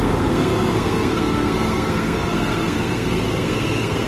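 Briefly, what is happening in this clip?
Heavy diesel engines of a Tata truck and an ACE Hydra crane running steadily as the crane tows the truck.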